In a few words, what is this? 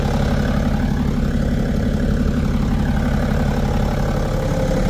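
diesel engine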